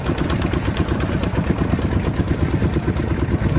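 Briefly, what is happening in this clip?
Concrete mixer machine running steadily, its engine giving a fast, even beat. Now and then gravel and cement tipped from wheelbarrows into its loading skip rattle and scrape in over it.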